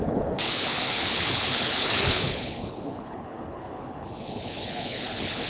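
Waterfall pouring into a rock pool: a steady rush of falling water, a little softer for a couple of seconds around the middle.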